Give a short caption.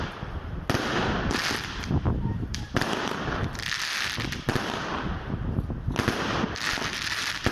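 Fireworks going off: a fast, unbroken series of bangs and crackles as aerial shells launch and burst overhead.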